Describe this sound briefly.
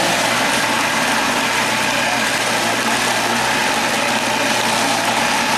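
Engine-driven cassava grinding machine running steadily as peeled cassava tubers are fed into its hopper and grated.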